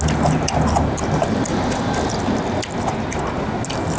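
Wet, sticky eating sounds of Chapagetti black-bean-sauce noodles: chewing and lip-smacking with many small irregular clicks. A low hum fades out about a second in.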